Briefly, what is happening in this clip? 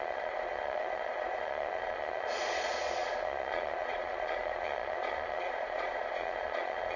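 Simulated heavy diesel truck engine idling steadily from a 1/14 Volvo FH16 RC truck's sound unit.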